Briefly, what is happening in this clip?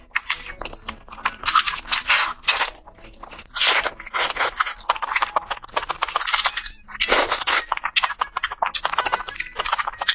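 Close-miked eating.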